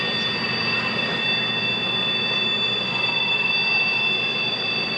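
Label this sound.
freight train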